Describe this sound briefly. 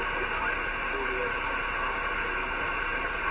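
Hiss from a 50 MHz SSB receiver with a weak, broken voice barely above the noise: the signal has faded down into the noise (QSB).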